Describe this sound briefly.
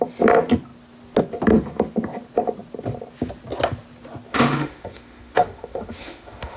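Irregular knocks and clatters of hard objects being handled against wood, some sharp and some dull, spaced unevenly, with a faint steady hum underneath.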